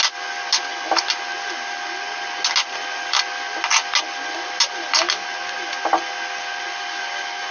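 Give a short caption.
Plastic laptop battery pack casing being pried apart with a flat screwdriver.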